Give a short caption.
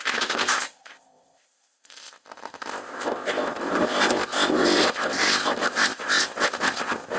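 Rubber squeaking and scraping as hands squeeze a liquid-filled balloon and empty it into a glass dish. The noise comes in separate stretches, with quieter gaps between them.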